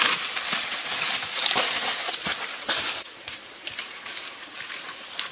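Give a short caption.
Dry leaf litter and twigs crackling and rustling under feet and hands, with irregular snaps and knocks.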